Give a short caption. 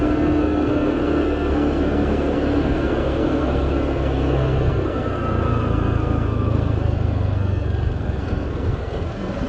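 Small motor scooter riding along a road, recorded on board: steady engine drone mixed with wind and road noise.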